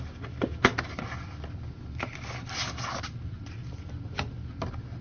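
Hands opening a small Panini Black trading-card box and sliding its contents out: a few sharp taps and clicks, the loudest about a second in, and about a second of scraping slide in the middle.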